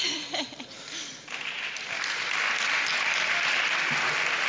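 Audience applauding, starting about one and a half seconds in and swelling to a steady level.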